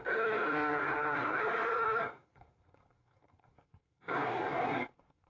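Electric stick blender running in short pulses in a bowl of soap batter, a steady motor whine that stops and starts: one long run of about two seconds, a pause, then two shorter bursts. The batter is being blended to thicken it.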